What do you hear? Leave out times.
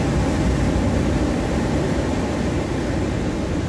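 Rough sea surf breaking along a sandy beach: a steady, continuous wash of waves with a strong low rumble, swelling and easing only slightly, with no single wave crash standing out.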